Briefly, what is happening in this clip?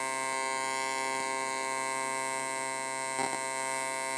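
AC TIG welding arc on cast aluminum.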